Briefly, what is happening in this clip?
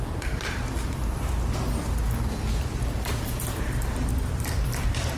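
Steady low room hum with scattered short rustles and soft taps of a person moving on a hard floor in robes.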